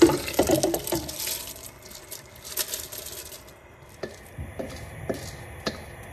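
Soaked lentils and their water pouring out of a plastic bowl and splashing into a pot of broth, followed by a spatula scraping the bowl, with scattered sharp clicks and taps as the last lentils are knocked out.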